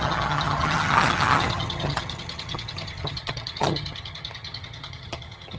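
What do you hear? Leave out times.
A car pulling up.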